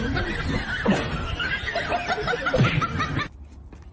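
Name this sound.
laughter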